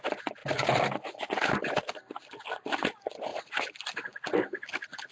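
A sealed box of trading cards being opened by hand: irregular rustling, crinkling and tearing of the cardboard box and its wrapping, with sharp crackles.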